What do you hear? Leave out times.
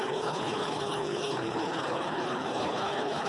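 A field of winged dirt-track sprint cars racing together, their V8 engines running hard, the engine notes rising and falling as the cars go round the oval.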